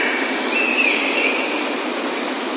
silent forest birds 210410 0059
birds singing in a silent forest
ambiance, ambience, ambient, bird, birds, birdsong, field-recording, forest, nature, spring